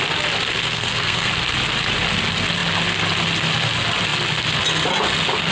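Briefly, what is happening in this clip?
Mixed vegetables sizzling in oil in a wide aluminium kadai, half-fried, while a metal spatula stirs them.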